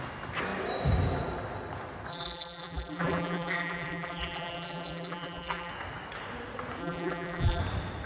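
Table tennis rally: the ball clicking off the bats and the table again and again, with several short high squeaks. Two low thuds, about a second in and near the end, are the loudest sounds.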